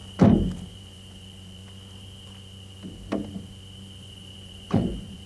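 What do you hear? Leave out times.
Three heavy thuds.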